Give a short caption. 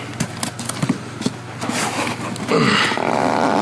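Cardboard box being handled and worked open by hand: scattered light taps and rustles.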